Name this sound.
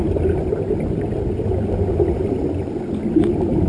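underwater bubbles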